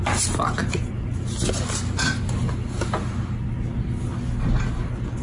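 Lobby cards being handled and sorted by hand: light clicks, taps and rustles of card stock, with a sharper tap about two seconds in. A steady low hum runs underneath.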